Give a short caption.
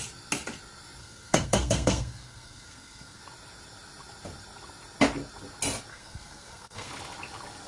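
Metal spoon stirring a wet keema and potato curry in a stainless steel saucepan, with sloshing of the liquid and sharp clinks of the spoon against the pan.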